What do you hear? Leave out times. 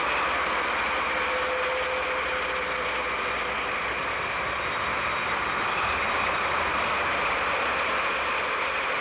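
Two JR DD51 diesel-hydraulic locomotives, coupled together, running their diesel engines as they haul a heavy rail-transport train slowly past.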